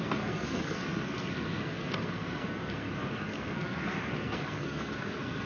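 Steady outdoor rumble and hiss of wind on the microphone, with a few faint clicks.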